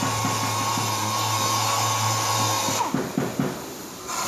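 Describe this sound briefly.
Random orbital sander running against cured body filler on a car door panel: a steady high whine over a lower hum.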